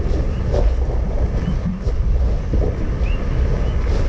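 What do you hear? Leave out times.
Kīlauea lava fissure erupting at close range: a loud, steady rumbling roar, with wind buffeting the microphone.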